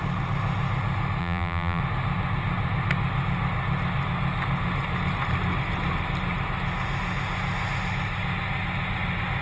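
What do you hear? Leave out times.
Steady low hum of a ship's machinery heard underwater beside the hull, with a constant hiss above it.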